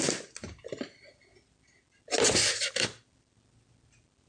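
Packaging and small items being handled: a short rustle and crinkle at the start and a few small clicks, then about two seconds in a louder burst of rustling with two sharp knocks about half a second apart.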